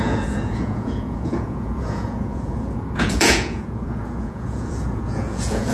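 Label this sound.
handling knocks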